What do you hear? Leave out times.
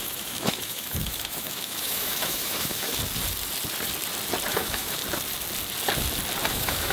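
Rain pattering steadily on a tent, with scattered sharp drop taps.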